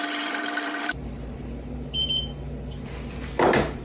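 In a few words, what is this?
thermometer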